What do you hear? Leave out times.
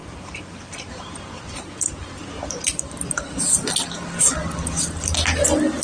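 Close-up chewing and biting on a curry-covered chicken leg.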